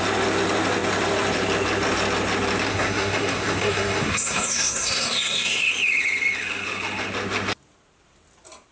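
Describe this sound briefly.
Hafco AL250G metal lathe running steadily with a hum while turning a cast brass hammer face.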